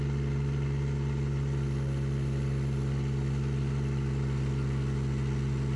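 Kubota D722 three-cylinder diesel of a 1.2-ton mini excavator running steadily while the hydraulics pull the boom up against an anchored crane scale in a lift test.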